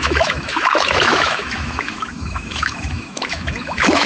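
Irregular water splashes and sloshing: a hooked mirror carp thrashing at the surface.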